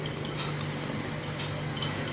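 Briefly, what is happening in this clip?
A knife cutting through a rolled dough log and tapping the wooden board beneath: a few short clicks.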